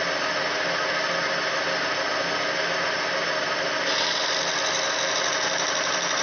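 Drilling machine running steadily with a motor hum while a twist drill works into a steel part. About four seconds in, a harsher, higher cutting noise with a fast chatter sets in as the bit bites into the metal.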